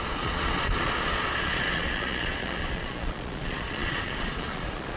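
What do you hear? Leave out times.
Small waves breaking and washing up and back over sand at the water's edge, a steady wash of surf with wind on the microphone.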